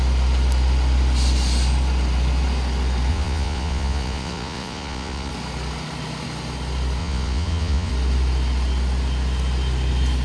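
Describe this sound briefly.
Volvo FH750's 16-litre straight-six diesel running at low revs as the truck manoeuvres slowly.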